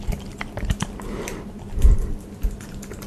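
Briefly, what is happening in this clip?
Scattered crisp clicks and snips close to the microphone, coming irregularly with no steady rhythm, with a couple of soft low thumps.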